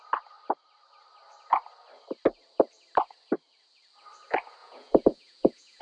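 Irregular knocks and light clatters, about fifteen of varying loudness, as objects are picked up, handled and set down on classroom tables, over a faint steady hiss of room noise.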